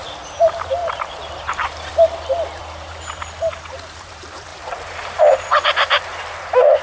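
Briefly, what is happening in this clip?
Animal calls.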